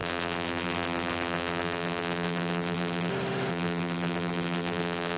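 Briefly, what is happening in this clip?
Cummins KTA19-G2 turbocharged inline-six diesel engine of a 400 kW standby generator set running at a steady governed speed, a loud, even drone with no change in pitch.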